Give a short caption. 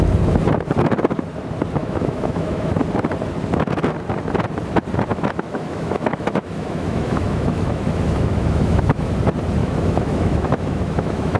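Strong wind buffeting the microphone in gusts, a heavy low rumble over the wash of a choppy, whitecapped sea.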